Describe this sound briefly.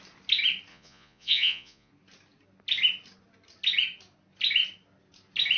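Ciblek sawah, a small prinia, calling over and over with sharp, high chirps.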